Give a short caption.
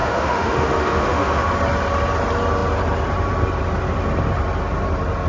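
1986 Ford F-150's V8 engine idling steadily, heard from underneath the truck as a deep, even rumble.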